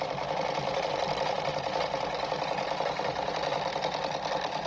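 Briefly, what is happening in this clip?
Mercedes 340FB sewing machine running steadily at speed as it stitches fabric, a rapid even needle rhythm.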